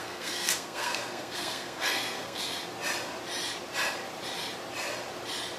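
A woman breathing hard while doing kettlebell goblet squats, a short breath about every second.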